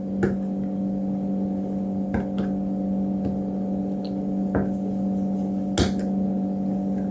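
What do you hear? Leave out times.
Scattered small clicks and scrapes of a metal pick working the silicone coating off a dishwasher control board around a burned MOSFET pack, with a few sharper clicks, over a steady low hum.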